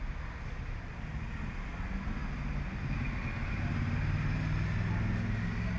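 Street traffic: a motor vehicle's engine running close by, a low hum that grows louder through the second half.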